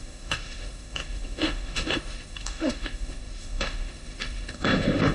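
A person chewing food with the mouth close to the microphone, with light clicks. About four and a half seconds in come a few louder clatters of chopsticks on a plate.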